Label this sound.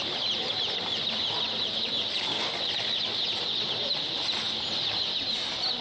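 chick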